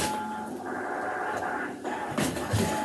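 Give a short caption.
A few scattered knocks and thumps over low room noise.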